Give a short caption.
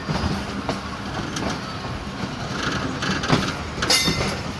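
Passenger train running along the track, heard close from a coach window: a steady rumble broken by irregular clicks and knocks from the wheels on the rails.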